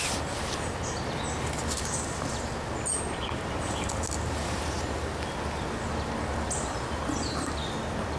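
A wooden spoon scooping sugar and knocking lightly against a bowl and a small coffee pot: a few short, soft scrapes and clicks over a steady hiss.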